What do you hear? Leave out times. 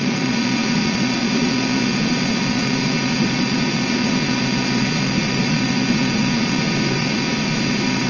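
Steady electrical hum made of several constant tones, the strongest of them low-pitched, with no chewing or other events standing out.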